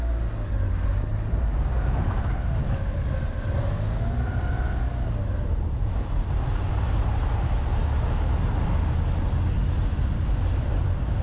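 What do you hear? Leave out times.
Car on the move: a steady low engine and road rumble.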